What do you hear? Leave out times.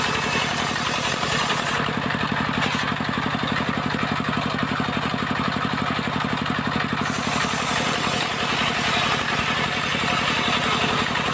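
Large circular saw blade ripping waru (sea hibiscus) wood into rafters and battens on a sawmill table, running steadily over the low drone of its drive. The hiss of the cut brightens and eases back several times as the plank is fed through.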